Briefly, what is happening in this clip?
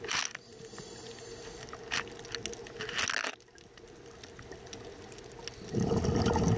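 Underwater sound of a scuba diver breathing through a regulator.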